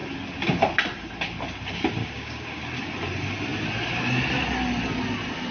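A motor vehicle's engine running and growing gradually louder, with a few short knocks about a second in.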